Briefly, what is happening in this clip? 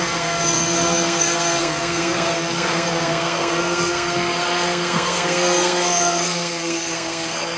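Electric motor and propeller of a battery-powered RC foam model plane whining steadily in flight, its pitch wavering slightly now and then.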